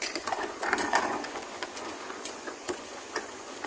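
Footsteps on the wooden planks of a footbridge: light, irregular taps and slaps of bare feet and flip-flops.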